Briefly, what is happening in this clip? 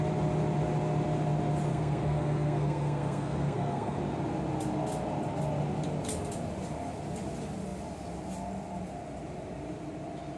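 Bus engine and road noise heard from inside the passenger cabin, a steady drone with a humming engine note.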